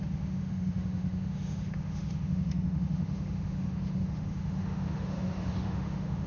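Steady low hum with a few faint ticks.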